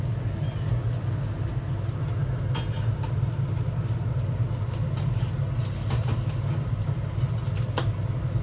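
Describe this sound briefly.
Gas stove burner running under a whole fish grilling on a wire rack: a steady low rumble with an even hiss, and faint scattered crackles and ticks from the cooking fish.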